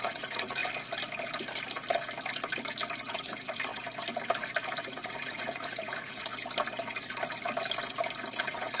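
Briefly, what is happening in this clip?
Steady aquarium bubbling and splashing: a stream of air bubbles from an air stone rising and breaking at the water surface, a dense run of tiny irregular pops over running water.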